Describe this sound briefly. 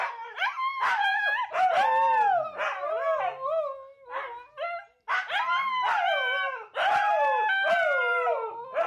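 Two Siberian huskies howling at each other, their overlapping howls wavering up and down in pitch and broken by short pauses.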